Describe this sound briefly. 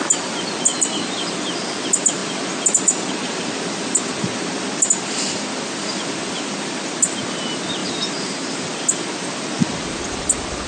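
Steady rush of flowing river water.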